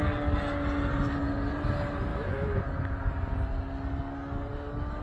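Radio-controlled wooden Phenix Models Spitfire flying overhead: a steady motor and propeller drone whose pitch and loudness slowly fall as the plane moves away.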